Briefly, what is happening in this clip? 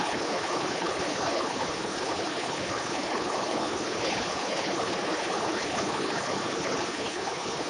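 Inside a NABI 31-LFW transit bus: the Cummins L Gas natural-gas engine and ZF automatic transmission running steadily under the road and cabin noise.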